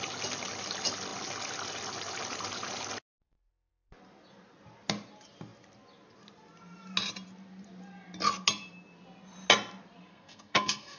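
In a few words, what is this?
curry simmering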